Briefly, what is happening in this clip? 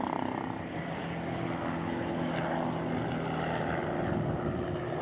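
Engine and propeller of an aerobatic display aircraft droning overhead.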